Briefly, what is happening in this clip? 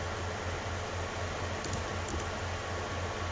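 A handful of light, sharp computer clicks, several in quick pairs, from mouse buttons and keys used while editing a 3D model, over a steady low hum.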